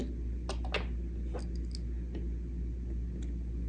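A handful of small, sharp clicks as a small screwdriver meets the screw and plastic housing of a Toyota cruise control stalk being closed up, mostly in the first two seconds, over a faint steady low hum.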